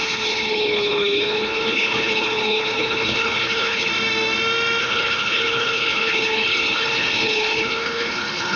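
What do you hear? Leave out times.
Dremel rotary tool on a flex shaft running at high speed, a steady whine.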